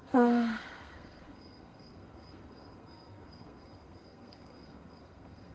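A cricket chirping, a thin high pulse repeating about two to three times a second. About half a second in, a woman gives a brief low hum.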